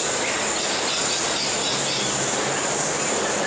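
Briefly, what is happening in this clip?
Steady high-pitched insect chorus.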